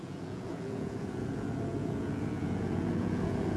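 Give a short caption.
KTM Duke 250 single-cylinder motorcycle engine running under way.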